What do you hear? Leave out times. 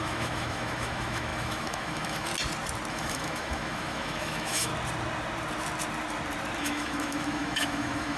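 Kitchen knife cutting into fried pastry pies on a ceramic plate: a few sharp knocks.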